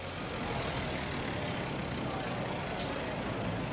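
A forklift engine running steadily amid a wide, even wash of machinery noise, cutting in abruptly.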